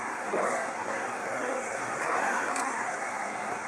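Steady rushing background noise, like wind on the microphone, with two faint brief sounds about half a second and two seconds in.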